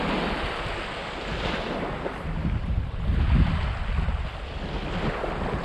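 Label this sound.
waves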